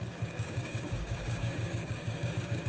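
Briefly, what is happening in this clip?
Straight-stitch sewing machine running steadily, stitching a straight seam along a strip of fabric with a fast, even rhythm.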